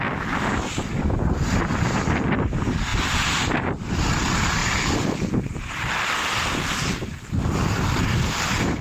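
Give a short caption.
Wind buffeting the microphone of a camera skiing downhill, over the hiss of skis carving on groomed snow.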